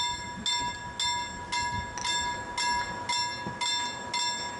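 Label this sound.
crossing bell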